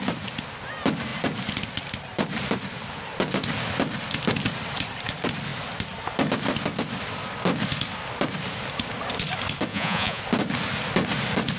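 Aerial firework shells bursting in a finale barrage: many sharp bangs in fast, irregular succession, several a second and sometimes clustered, over a constant low rumble.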